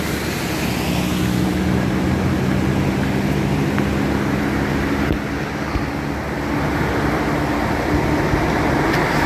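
A motor vehicle engine running with a steady low hum over an even rushing noise, with one sharp click about five seconds in.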